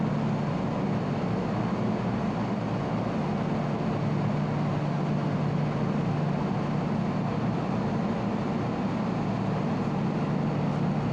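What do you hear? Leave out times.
An MTR M-Train electric multiple unit standing at the platform with its doors open: the steady hum of its onboard equipment, with a low drone underneath.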